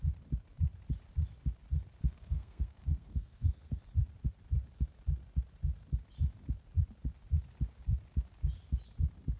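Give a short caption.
Human heartbeat recorded against the chest: steady, regular lub-dub thumps, the heart of someone who has just drunk a Monster energy drink in a hot bath.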